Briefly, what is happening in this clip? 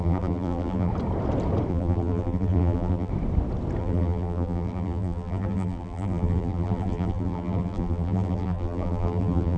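Steady low rush of wind on the microphone and water moving along the hull of a Jackson Cruise FD pedal-drive kayak under way.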